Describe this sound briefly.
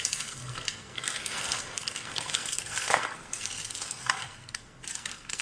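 Plastic bag of frozen vegetables crinkling as it is handled and shaken, with irregular sharp clicks of frozen pieces dropping out into a bowl.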